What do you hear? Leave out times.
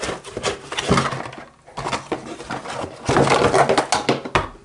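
Cardboard box and packaging rustling as a soldering station is unpacked.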